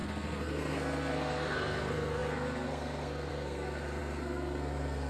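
Farm tractor's diesel engine running steadily, at an even pitch.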